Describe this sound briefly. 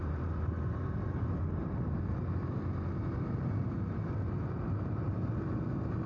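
Yamaha SZ single-cylinder motorcycle engine running while riding at steady speed, under a constant rush of wind and road noise on the bike-mounted microphone.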